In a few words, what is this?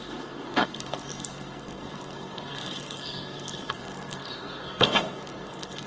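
plate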